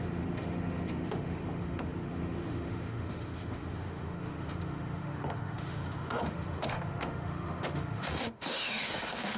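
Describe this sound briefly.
Plastic dash trim on a Ford F-150 being pried and handled.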